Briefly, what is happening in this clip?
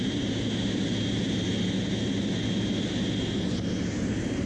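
Boeing 777-300ER's GE90 jet engines running as the airliner taxis: a steady rumble with a high, even whine.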